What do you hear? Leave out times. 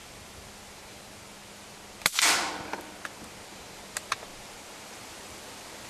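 A home-built caseless .22 rifle firing at a target.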